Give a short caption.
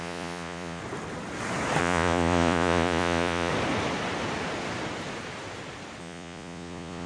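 Ocean waves washing in on a shore.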